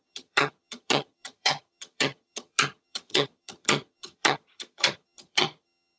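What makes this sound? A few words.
magnetic balls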